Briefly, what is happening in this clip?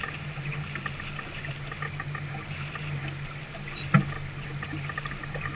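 Peterson 34 sailing yacht under way: water rushing along the hull with a steady low hum.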